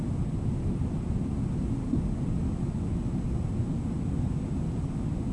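Steady low rush of a shallow river running over rapids, heard as an even rumble, with one brief blip about two seconds in.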